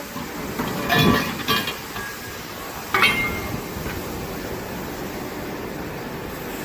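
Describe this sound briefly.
Several metallic clanks and clinks as a bent metal tube is handled and set down.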